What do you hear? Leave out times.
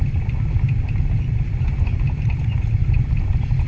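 Cabin noise of an Airbus A330 on its landing roll: a steady low rumble of engines and wheels on the runway.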